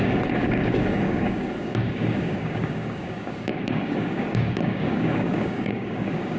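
Fireworks display: aerial shells bursting. It opens with a sudden loud volley and crackling, then about six sharp bangs, with a rolling rumble of echo between them.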